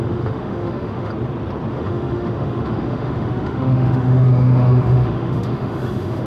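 Steady road noise inside a car cabin at motorway speed: a low rumble of tyres and engine. A droning hum swells louder for a second or so a little past the middle, then settles back.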